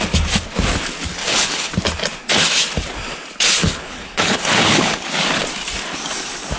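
Boots crunching and scuffing through snow over loose stones, a boot kicking at snow-covered litter, in several irregular crunches, the loudest about three and a half seconds in.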